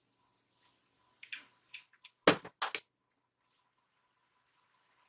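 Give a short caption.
Mostly quiet room tone.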